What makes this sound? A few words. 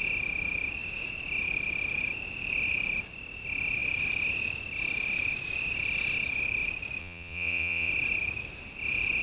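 cricket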